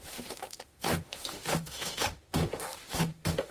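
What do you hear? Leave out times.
Hands squeezing and poking thick slime, making irregular sticky crackles and pops as trapped air bursts.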